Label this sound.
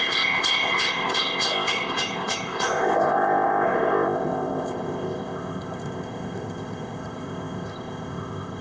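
train horn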